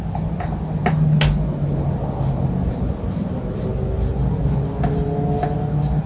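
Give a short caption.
Hex driver turning out small screws in the plastic servo mount of a Traxxas TRX-4 RC crawler: scattered small clicks and scrapes of tool and parts being handled, over a low steady hum.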